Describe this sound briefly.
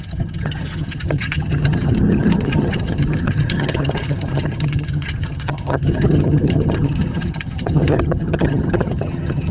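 Underwater sound at a scuba diver's camera.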